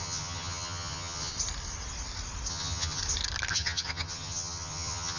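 Aerosol spray paint can hissing in short bursts as paint goes onto a corrugated metal fence. A quick run of sharp clicks comes about three and a half seconds in, over a steady low rumble.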